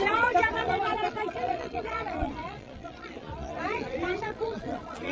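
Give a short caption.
Crowd chatter: many voices talking over one another, with no single speaker standing out.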